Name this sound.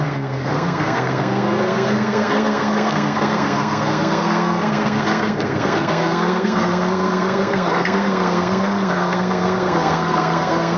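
car engine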